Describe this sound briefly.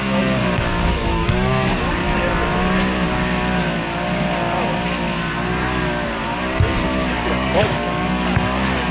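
An engine runs throughout.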